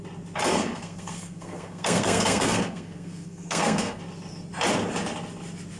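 Handling noises from a non-stick pan of thin Syrian flatbread on a gas-stove grate: about five short scraping swishes as the bread is pressed down with a silicone spatula and the pan is shifted and lifted on the grate. The longest and loudest swish comes about one and a half seconds in. A low steady hum runs underneath.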